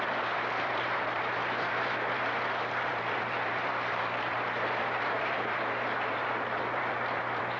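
Audience applausing in an old, lo-fi recording, dying down near the end, over a steady low electrical hum.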